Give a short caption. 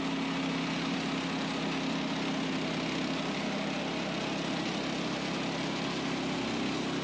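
Woodland Mills HM130MAX portable bandsaw sawmill running steadily, its gas engine driving the band blade through a log.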